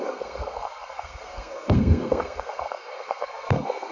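Aerial fireworks shells bursting: two sharp bangs about two seconds apart, with scattered crackling between them.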